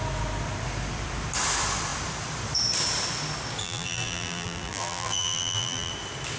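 Badminton rally: about five sharp racket hits on the shuttlecock in quick succession, several followed by a short, high, steady ringing tone.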